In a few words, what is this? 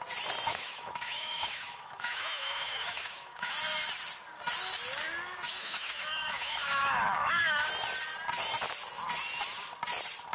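power drill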